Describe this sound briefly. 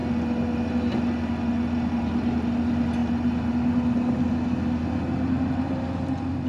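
Hydraulic excavator's diesel engine running steadily under load, with a constant hydraulic whine. Several sharp knocks and clatters come from the bucket working the rock.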